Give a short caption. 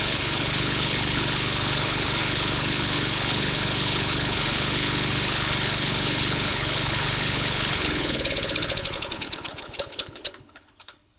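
Suzuki-built engine of an old Toro lawnmower running ragged, cutting out and catching again several times.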